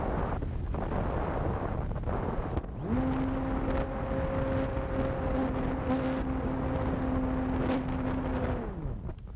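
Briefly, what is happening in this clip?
Airflow rushing over the onboard microphone of a radio-controlled Heron powered glider in flight.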